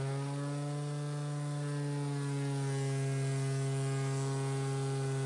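Electric orbital sander switched on and running steadily at full speed, strapped onto a plastic CD case to serve as a vibration table: a constant motor hum on one low pitch.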